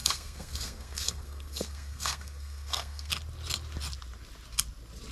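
Knife strokes crunching through a large fish as it is cleaned, a crisp scrape roughly every half second, over a steady low hum.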